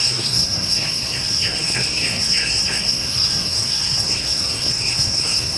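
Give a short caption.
Steady, high-pitched insect drone with a fainter pulsing insect call above it. Many short bird chirps run throughout.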